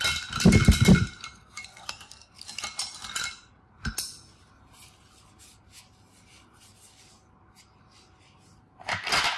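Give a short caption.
Irregular clicks, clinks and knocks of art supplies being handled and set down on a desk.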